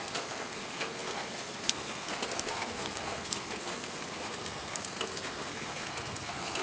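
Steady rain with scattered sharp drips, and a few faint, low bird coos now and then.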